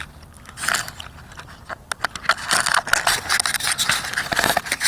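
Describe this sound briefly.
Handling noise on a small action camera: fingers and strapping scraping and rubbing right against its body and microphone, in several loud bursts with sharp clicks.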